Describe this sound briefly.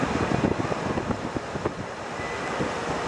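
Wind buffeting the microphone of a camera riding in a vehicle along a road: a steady rush with a choppy, gusty rumble underneath.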